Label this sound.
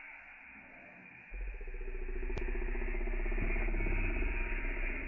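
mountain bike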